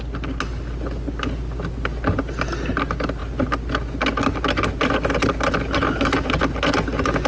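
Plastic steering-column trim on a C5 Corvette being pressed and worked into place by hand: a run of light clicks and taps, sparse at first and coming thick and fast from about four seconds in.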